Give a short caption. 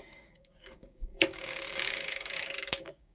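Erlbacher Gearhart Speedster circular sock knitting machine cranked through heel passes: a fast, dense rattle of latch needles clicking through the cams.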